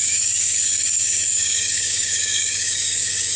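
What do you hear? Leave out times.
Steady hum of the water pump under a high, wavering hiss and squeal of plumbing antifreeze seeping into the hot water tank: the bypass valves are not keeping the antifreeze out of the tank.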